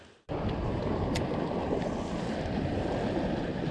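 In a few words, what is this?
ocean waves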